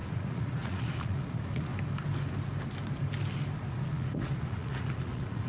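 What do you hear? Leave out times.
A gloved hand kneading soft cookie dough and flour in a plastic bowl: soft squishing and patting.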